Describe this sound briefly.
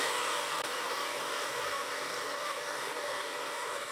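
Angle grinder starting up and running with a finishing disc moved quickly back and forth over steel box section, a fast action that leaves fish-scale marks.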